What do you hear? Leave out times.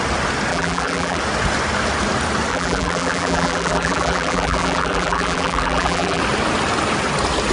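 Small mountain creek running over boulders and stones.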